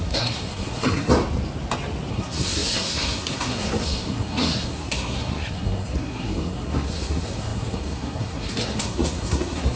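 A gas wok burner runs with a steady low rumble under a carbon-steel wok while beaten eggs sizzle in the oil. A metal ladle scrapes and clicks against the pan as the eggs are stirred, and the hiss swells a few times.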